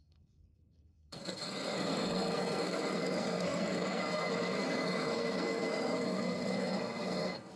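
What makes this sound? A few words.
wood lathe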